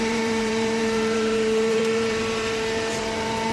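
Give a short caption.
Hydraulic cardboard baler's electric motor and hydraulic pump running.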